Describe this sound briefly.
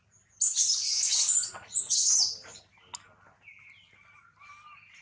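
Monkeys' shrill, high-pitched squealing cries in three short bouts.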